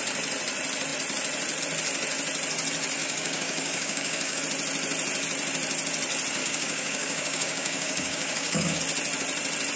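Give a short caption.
Electric hand mixer running at a steady speed, its beaters whisking spinach purée into cake batter.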